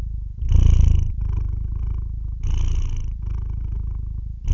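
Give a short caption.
Sleeping calico cat purring.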